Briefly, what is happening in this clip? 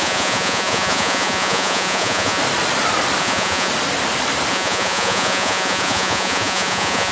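Waterfall: a steady rush of falling water, even and unbroken throughout.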